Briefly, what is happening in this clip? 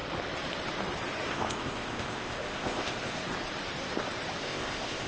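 Steady rush of a waterfall and the shallow rocky stream below it, with a few faint clicks.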